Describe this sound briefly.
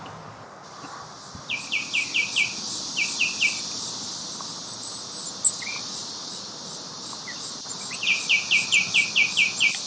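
Several birds singing and calling: fast repeated trills, short chirps and high whistles, one after another, over a steady high insect hiss.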